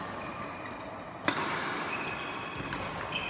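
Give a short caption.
Badminton rackets striking a shuttlecock in a rally.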